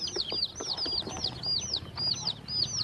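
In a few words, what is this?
chicks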